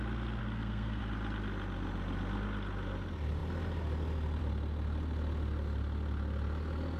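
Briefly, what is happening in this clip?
A lifted 4WD's engine running at low revs under load as the vehicle crawls slowly up a steep rock wall.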